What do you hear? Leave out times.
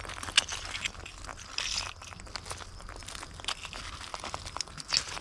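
Crunching, scraping clicks of hands and a live mud crab's shell and claws on gravelly mangrove mud as the claws are tied.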